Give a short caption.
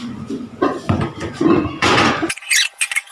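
Aluminium pressure cooker and metal pots clanking as the cooker is lifted from a pot rack and set on a gas stove.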